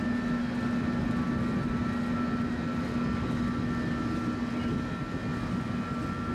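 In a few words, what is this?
boat horn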